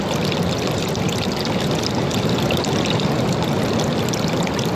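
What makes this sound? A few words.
waterfall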